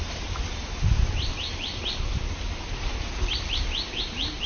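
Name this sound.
bird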